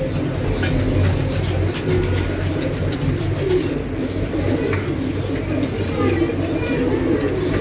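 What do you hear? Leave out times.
Domestic pigeons cooing, a dense low murmur of several birds.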